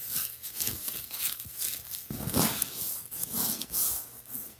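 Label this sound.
paper towel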